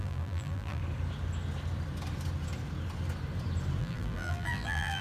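A rooster crowing near the end, over a steady low hum and faint small-bird chirps.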